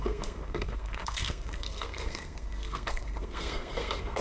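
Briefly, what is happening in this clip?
Close-miked chewing of a mouthful of spicy green papaya salad with rice noodles and shrimp.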